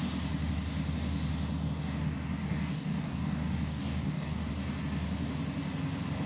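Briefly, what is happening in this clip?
Passenger train running at speed, heard from inside the carriage: a steady low rumble and hum with a constant hiss of rolling noise.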